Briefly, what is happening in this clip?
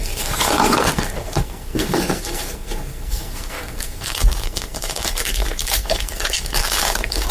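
Hands opening a cardboard trading-card box and tearing open the foil-wrapped card pack inside, the foil wrapper crinkling.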